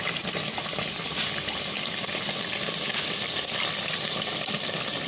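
Belyashi deep-frying in hot oil: a steady sizzle with scattered small crackles.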